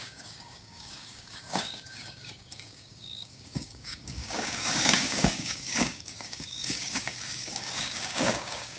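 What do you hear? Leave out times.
Leaves and twigs rustling and crackling, with scattered small knocks.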